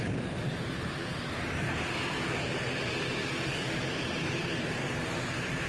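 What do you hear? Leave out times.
Jet aircraft engines running on an airport apron.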